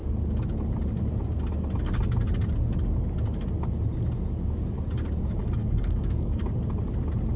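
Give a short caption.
A freight train of covered hopper cars rolling past at speed: a steady rumble of steel wheels on rail, broken by frequent clicks and clanks.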